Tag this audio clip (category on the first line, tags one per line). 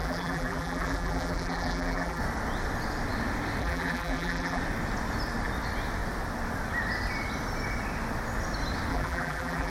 Soundscapes > Nature
sound-installation
Dendrophone
nature
natural-soundscape
data-to-sound
artistic-intervention
modified-soundscape
soundscape
field-recording
weather-data
raspberry-pi
phenological-recording
alice-holt-forest